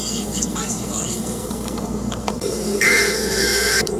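FM radio hiss coming out of a small loudspeaker, starting suddenly about three seconds in with a faint whistle in it. Before it there are faint, short chirping tones over a low hum.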